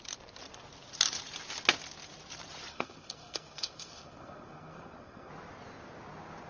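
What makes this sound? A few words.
tree branches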